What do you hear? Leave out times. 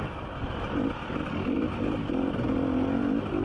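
300cc two-stroke enduro motorcycle engine heard from the rider's seat, its pitch rising and falling again and again as the throttle is opened and closed.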